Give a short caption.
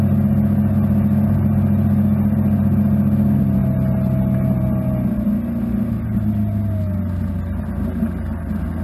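Boat's Yamaha outboard engine running at speed, a loud steady drone with the rush of wind over the boat.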